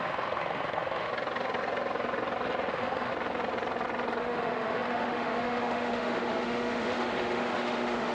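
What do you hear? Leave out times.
Helicopter flying overhead, its rotor and engine sound growing steadily louder as it approaches.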